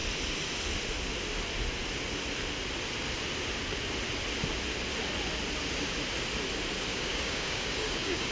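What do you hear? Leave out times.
Steady rush of a stream and waterfall: an even, unbroken noise of falling and flowing water.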